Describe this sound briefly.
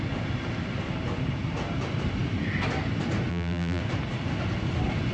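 Intermodal freight wagons loaded with lorry semi-trailers rolling past on the track: a steady rumble of wheels on rails.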